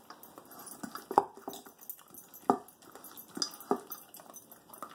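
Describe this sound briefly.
A dog eating dry kibble from a plastic slow-feeder bowl: irregular crunches, clicks and knocks as he chews and noses the bowl around on the tile floor.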